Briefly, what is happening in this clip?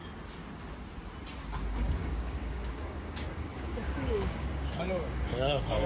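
Street ambience.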